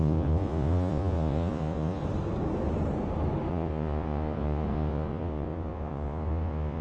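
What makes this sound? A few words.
heavy vehicle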